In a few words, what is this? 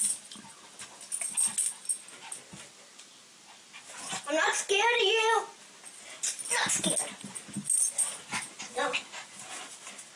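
dog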